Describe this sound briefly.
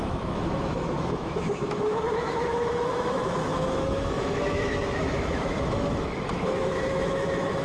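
Electric go-kart motor whining from on board. Its pitch climbs as the kart accelerates and drops back into each corner, again and again, over a steady low rumble.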